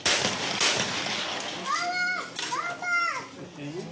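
Two shotgun shots about half a second apart, the loudest sounds here, followed by two drawn-out shouted calls.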